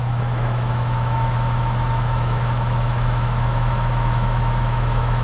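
FBK-250 gas fireplace blower kit's crossflow blower fan spinning up and then running steadily, with a low motor hum and a thin whine that rises briefly as it comes up to speed before settling.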